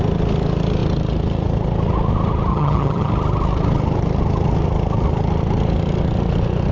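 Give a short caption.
Small go-kart engine running continuously.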